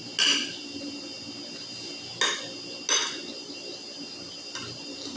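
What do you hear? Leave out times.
Metal cutlery clinking and scraping against a glass plate while food is scooped up.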